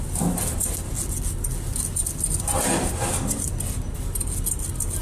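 Knife blade scraping scales off a small whole fish in quick, short strokes. A brief louder sound comes about two and a half seconds in.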